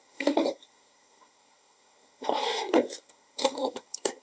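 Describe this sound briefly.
Tableware being handled while eating.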